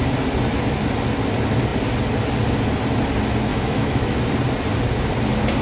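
Steady hum of an electric fan or blower running, with two short clicks near the end.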